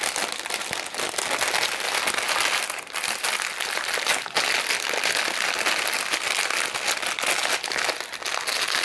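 Clear plastic packaging film crinkling and rustling as it is handled, a continuous run of crackles with brief lulls about two and a half and four seconds in.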